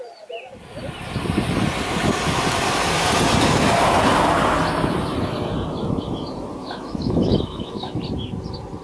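A bunch of road racing bicycles passing close by: a rush of tyres and air that swells to a peak about three and a half seconds in and fades away.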